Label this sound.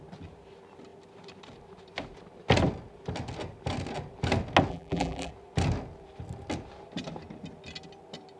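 footsteps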